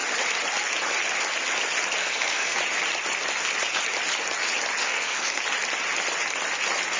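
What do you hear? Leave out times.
A crowd of people clapping steadily, an unbroken spell of applause.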